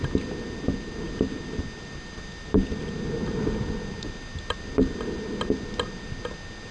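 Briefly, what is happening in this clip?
Underwater ambience recorded on a coral reef.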